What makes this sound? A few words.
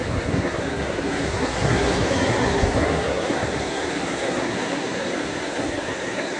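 ocean waves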